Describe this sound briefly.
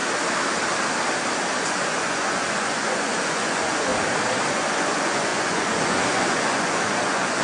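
Steady rushing noise of the tidal current churning through the Naruto whirlpools below.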